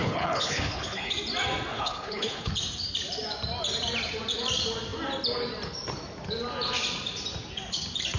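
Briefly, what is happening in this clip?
Basketball dribbled on a hardwood gym floor, repeated bounces amid the shouts and calls of players and spectators, echoing in a large gymnasium.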